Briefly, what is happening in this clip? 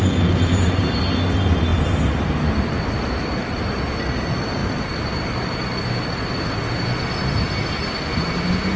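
SU42 diesel locomotive pulling a passenger train into a station: its engine drones low, with wheel-on-rail noise.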